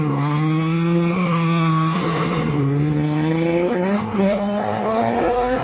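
Drift car's engine held at high revs through a slide, with tyre squeal: a quick blip at the start, steady revs with a brief dip, then a jump and revs climbing toward the end.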